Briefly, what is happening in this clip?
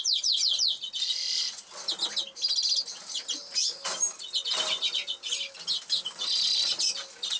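Norwich canary singing: varied high warbled phrases.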